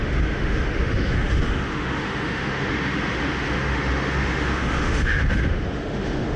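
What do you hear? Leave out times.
GEPRC Cinelog 35 cinewhoop FPV drone flying, its ducted propellers and brushless motors buzzing steadily as heard from its own onboard camera.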